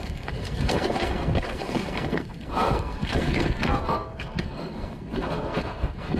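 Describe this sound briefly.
Handling a burning pit bike: scraping, rustling and knocking as burning plastic bodywork is pulled off and dropped on the asphalt.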